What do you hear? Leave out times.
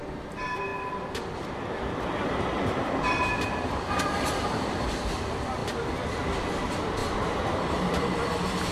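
A modern street tram running past close by on its rails.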